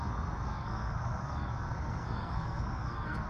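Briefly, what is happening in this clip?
Outdoor ambience: a steady low rumble.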